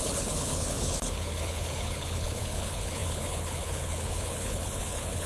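Crop Winnower combine harvester running while cutting wheat: a steady low engine drone with the clatter and hiss of the header and threshing gear, the hiss changing abruptly about a second in.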